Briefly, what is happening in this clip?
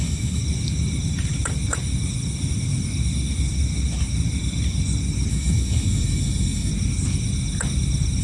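Crickets and other night insects calling steadily in several high-pitched tones over a low rumble.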